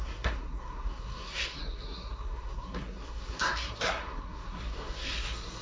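Elevator car travelling between floors: a steady low rumble with a faint steady hum and a few light knocks and rattles. A short tone sounds near the end.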